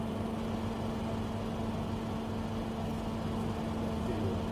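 Steady room tone: a constant low hum over an even background hiss, with no distinct event.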